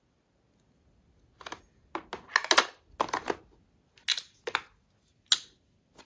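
Plastic makeup compacts being handled, their cases and lids giving a run of short clicks and brief rattles that start about one and a half seconds in.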